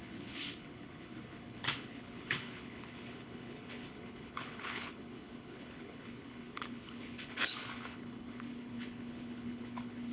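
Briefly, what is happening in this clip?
Glass food container clinking and knocking against a stainless steel pot and a stone countertop as it is lifted out and set down.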